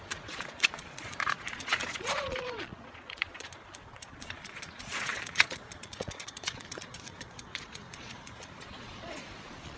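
Irregular clicks, knocks and rattles of a bicycle being handled and ridden, with a handheld phone rubbing and bumping close to the microphone. A brief voiced sound rises and falls about two and a half seconds in.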